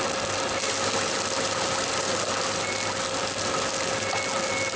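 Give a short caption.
Automatic stir-fry machine cooking in its pan: a steady hiss of food sizzling over a constant machine hum, with a few rising and falling whines.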